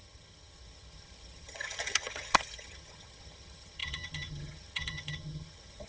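Fishing reel buzzing in two short spells, about four and five seconds in, while a fish is played. Before them, around two seconds in, comes a clatter of clicks ending in a sharp knock. A steady low hum lies under everything.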